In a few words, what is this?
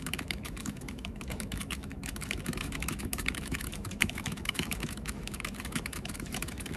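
keyboard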